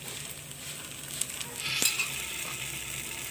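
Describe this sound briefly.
Thin dadar gulung crepe batter sizzling gently in a hot frying pan.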